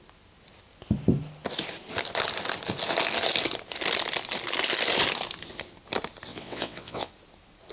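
Clear plastic packaging bag crinkling as it is handled, for about four seconds starting some one and a half seconds in, followed by a few light clicks. A single knock comes shortly before it.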